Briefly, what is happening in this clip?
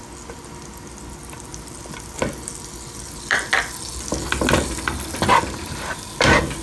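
A spatula stirs and scrapes flour into melted butter in a nonstick pan, working it into a roux.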